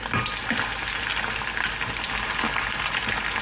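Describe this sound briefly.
Breaded croquettes deep-frying in a small pot of hot oil: a dense sizzle with crackling pops.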